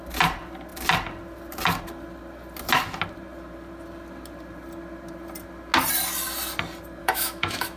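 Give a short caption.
Kitchen knife chopping spring onion on a wooden cutting board.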